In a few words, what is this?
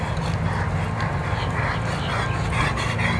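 animal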